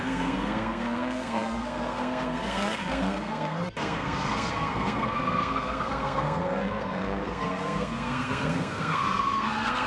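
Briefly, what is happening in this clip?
Drift cars sliding at speed: engines repeatedly revving up and falling back, over the constant skidding screech of their rear tyres.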